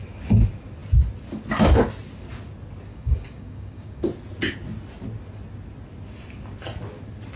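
Near quiet, broken by about eight soft, scattered taps and knocks, the clearest a little after one and a half seconds in.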